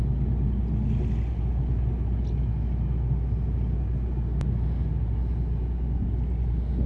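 Steady low rumble of the passenger ship MS Helgoland's engines as it pulls away from the quay, with a gust of wind on the microphone near the end.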